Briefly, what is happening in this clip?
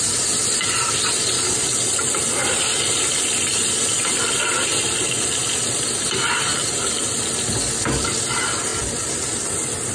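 A hamburger patty frying in a skillet with a steady sizzle.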